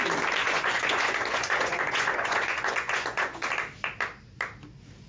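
Small audience applauding with dense clapping, thinning to a few last scattered claps about three and a half seconds in before it dies away.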